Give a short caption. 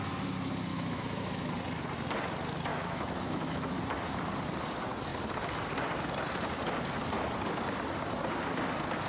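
Vintage 1920s Indian motorcycle engine running inside a wooden Wall of Death drum.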